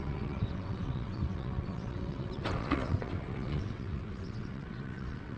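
Level crossing barrier arms rising after the warning has ended, with a short rattle about two and a half seconds in. A low steady rumble runs underneath.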